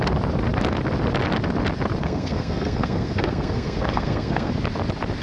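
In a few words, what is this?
wind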